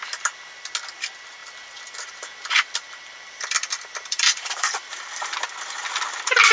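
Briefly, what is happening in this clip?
Scattered small metallic clicks, clinks and rattles as a mini milling machine's table and small hand tools are worked by hand, with a few sharper knocks.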